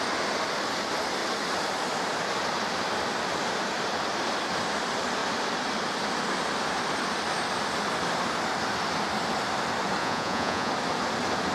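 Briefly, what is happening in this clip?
Freight train with tank wagons passing through.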